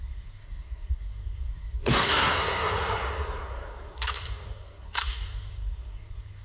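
A single 12-gauge shot from a Kel-Tec KSG bullpup pump shotgun fitted with a howitzer muzzle brake, loud and sharp with a long echoing tail of about two seconds. Then two quieter sharp clacks about a second apart as the pump is worked back and forward.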